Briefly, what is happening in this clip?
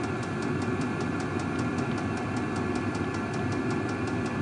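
Vevor 8 kW diesel air heater running steadily: its combustion fan blowing with a dense drone, and a fast, even ticking over it, the clatter of the heater's fuel dosing pump.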